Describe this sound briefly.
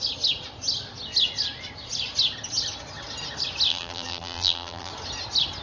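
Songbirds in the early-morning chorus.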